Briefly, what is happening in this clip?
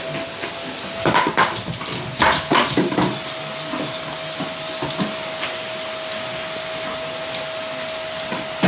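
Vacuum cleaner running steadily, a constant motor whine over a rushing hiss.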